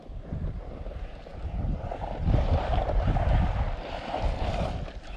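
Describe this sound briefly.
Brushless electric motor of a hobby-grade 4x4 RC car whining as it speeds up and slows across loose volcanic gravel, its tyres churning and spraying the stones.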